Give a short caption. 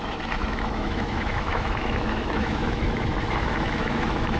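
Wind buffeting the microphone of a GoPro mounted on a mountain bike's handlebars while the bike rolls along a gravel and paved path, with many small clicks and rattles from the riding.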